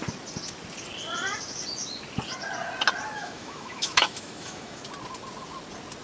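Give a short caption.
Birds calling over steady outdoor background noise.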